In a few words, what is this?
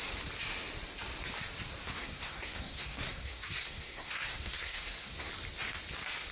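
footsteps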